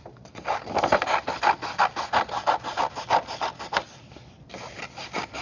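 Scissors cutting through a sheet of paper in a quick run of snips, with the paper rustling as it is moved; the cutting is busiest from about a second in to about four seconds in.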